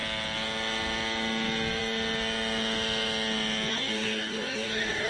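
Hirobo Shuttle radio-controlled helicopter's small two-stroke glow engine and rotor running at a steady pitch in flight. The engine sounds sluggish and won't rev up freely, which the owner puts down to a carburettor mixture that comes out either too rich or too lean.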